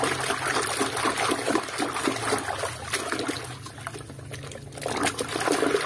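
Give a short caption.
Muddy water sloshing and splashing in a basin as a hand swishes and scrubs a plastic toy car in it, in three bouts with short quieter pauses between.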